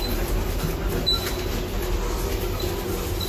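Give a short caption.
Inside a traction elevator car.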